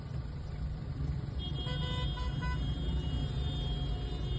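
City street traffic with a steady low rumble of cars and motorcycles. A few short car-horn toots sound about two seconds in.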